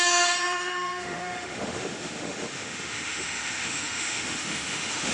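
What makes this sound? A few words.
freight train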